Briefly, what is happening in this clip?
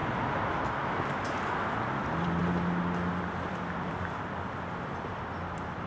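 Steady street traffic noise.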